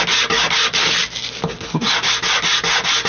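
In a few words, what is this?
sandpaper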